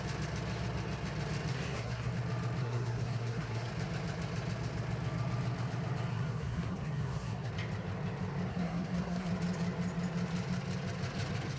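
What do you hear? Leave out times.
The diesel engine of an end-cab switcher locomotive running steadily at low throttle, a low, rapid, even throb.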